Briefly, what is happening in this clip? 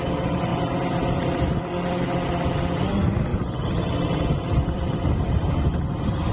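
Small quadcopter drone's electric motors and propellers buzzing close to the onboard microphone, a steady whine with a hiss over it, its pitch shifting now and then as the drone manoeuvres.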